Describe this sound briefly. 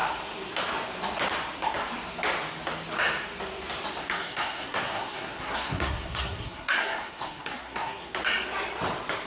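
Table tennis balls fired by a ball-feeding robot, bouncing on the table and onto the floor in a rapid, uneven run of sharp clicks.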